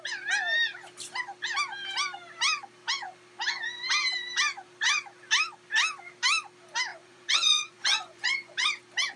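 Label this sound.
puppy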